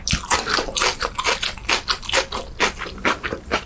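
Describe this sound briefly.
A person chewing and crunching napa cabbage kimchi leaves close to the microphone, a dense run of crisp crunches and bites.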